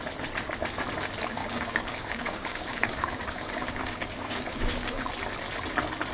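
Potatoes boiling in broth in a wide pan: a steady bubbling hiss with many small pops.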